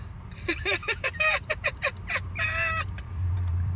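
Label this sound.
car engine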